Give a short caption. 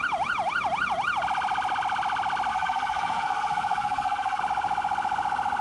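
Emergency vehicle siren sounding loudly over heavy rain.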